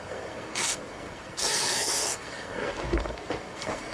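Low-pressure Sigma aerosol spray paint can fired through a German Outline #4 cap: a short burst of hiss, then a longer hiss of under a second as the paint goes on as a dot and then a line.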